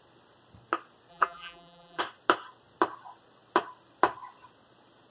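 About seven sharp plastic clicks at uneven intervals of roughly half a second: the round button of a Trust Wizz LCD writing pad being pressed repeatedly in an attempt to switch the pad on after its battery tab is pulled.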